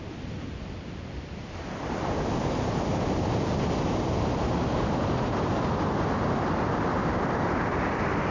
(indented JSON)
{
  "title": "泰和海岸, 太麻里鄉台東縣 - sound of the waves",
  "date": "2018-04-05 15:49:00",
  "description": "At the beach, Low tide low sea level\nZoom H2n MS+XY",
  "latitude": "22.60",
  "longitude": "121.01",
  "timezone": "Asia/Taipei"
}